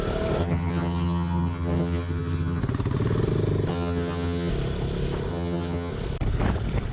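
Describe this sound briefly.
KTM 200 Duke's single-cylinder engine running under way.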